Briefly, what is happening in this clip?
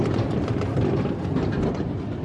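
Tilt-A-Whirl ride running at speed: a steady rumble and clatter from the spinning car and its platform.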